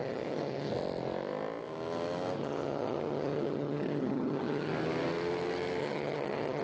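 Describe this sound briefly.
Several race-tuned small automatic scooters running at high revs, their overlapping engine notes rising and falling as they accelerate and back off.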